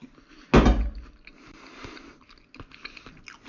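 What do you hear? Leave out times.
A person biting into and chewing a piece of egg-and-cheese quesadilla, with crunching from the toasted tortilla, in irregular spells.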